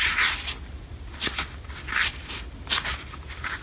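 Pages of a small paperback booklet being flipped by hand: about five short papery swishes, roughly one every half second to a second.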